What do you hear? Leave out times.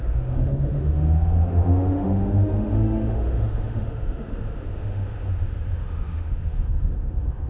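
Road traffic: a steady low rumble of passing vehicles.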